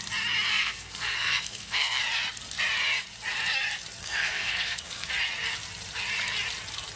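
Water from a hose splashing onto a hippo's face and open mouth, in repeated bursts about once a second.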